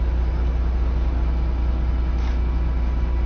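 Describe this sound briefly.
An engine idling steadily, a constant low drone, with a few short clicks.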